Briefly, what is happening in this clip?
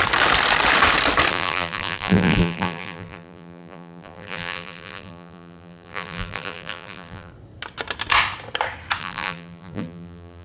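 Hands handling a small plastic battery-powered desk fan and its cylindrical battery cell.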